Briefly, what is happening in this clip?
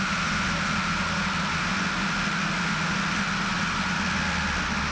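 Piper PA-18-150 Super Cub floatplane's engine and propeller droning steadily in flight.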